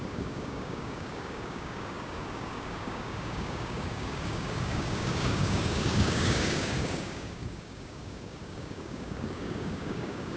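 Wind buffeting the microphone with a low, uneven rumble. A stronger gust swells up into a hiss about four and a half seconds in and dies away about seven and a half seconds in.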